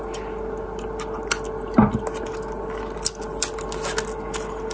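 Fingernails picking and scratching at clear plastic tape sealed around the lid of a plastic body scrub jar, making scattered small clicks and crinkles, with one louder knock about one and a half seconds in as the jar is handled.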